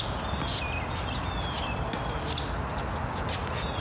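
Outdoor ambience: a steady low rumble with small birds chirping over it, and a faint tennis-ball bounce on the hard court about two seconds in.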